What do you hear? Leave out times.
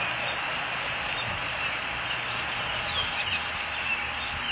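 Steady outdoor hiss on the nest camera's microphone, with a few faint, high, thin bird chirps that fall in pitch.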